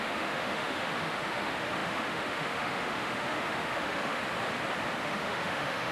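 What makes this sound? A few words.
waterfall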